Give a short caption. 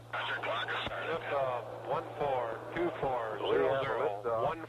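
Narrow, radio-transmitted voices on the launch communications loop, over a steady low hum.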